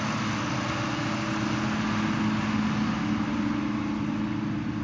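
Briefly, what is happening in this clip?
Schlüter tractor's diesel engine running steadily as it pulls a loaded silage wagon away, the sound slowly fading.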